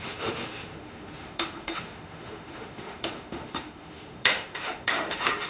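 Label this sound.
spatula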